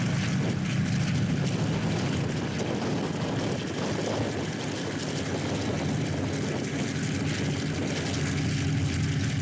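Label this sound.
aircraft engine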